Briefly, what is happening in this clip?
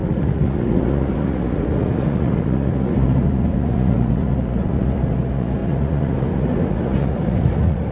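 Isuzu 2PG-LV290N3 (Erga) city bus driving: its diesel engine runs with a mostly steady note over road noise.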